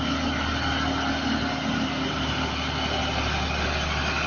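Diesel engine of an overloaded Mitsubishi Fuso tow truck running steadily under heavy load, with a constant low hum.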